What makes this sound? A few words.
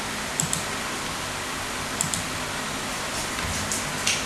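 computer keyboard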